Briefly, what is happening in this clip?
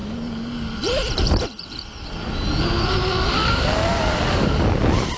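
Brushless motors and 5-inch three-blade propellers of a Vortex Pro FPV racing quad whining with the throttle.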